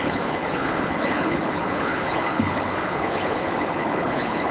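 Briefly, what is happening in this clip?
Insect chirping.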